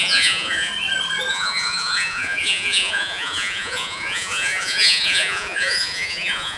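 Several caged white-rumped shamas (murai batu) singing at once in competition: a dense, unbroken tangle of rapid whistles, trills and sliding notes.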